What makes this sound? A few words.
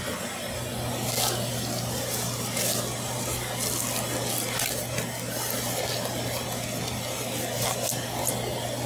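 water tap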